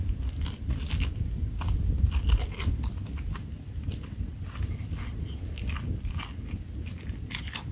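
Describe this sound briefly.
Spoon scooping and scraping the flesh out of a whole pineapple shell: irregular wet crunching and scraping.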